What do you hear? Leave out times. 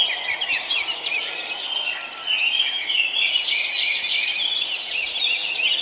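Many small birds chirping at once in a dense, continuous chorus.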